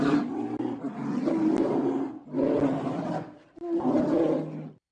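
Polar bear roaring in three long, low calls, the first the longest, with short breaks between them; the last cuts off suddenly about five seconds in.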